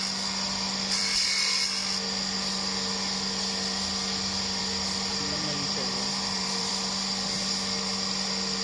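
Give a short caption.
Surface grinder running steadily, its motor and spinning grinding wheel giving a constant hum with a high whine.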